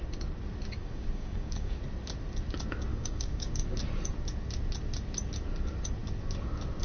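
Light, irregular clicks and ticks, several a second, starting about one and a half seconds in, as a screwdriver twists the Roland D-50 pitch bender's potentiometer shaft back and forth to work the stiff, torch-warmed grease loose.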